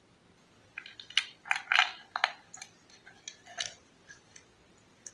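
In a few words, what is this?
speaker driver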